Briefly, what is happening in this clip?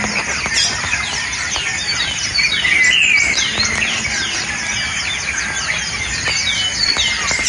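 Dawn chorus of many birds, a steady mix of overlapping short chirps and calls.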